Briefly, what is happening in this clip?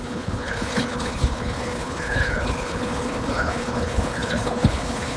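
Husqvarna Automower 535 AWD robotic mower running across the lawn, its motor giving a faint steady hum, with birds chirping now and then.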